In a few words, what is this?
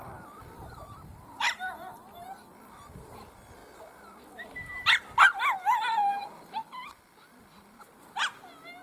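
dog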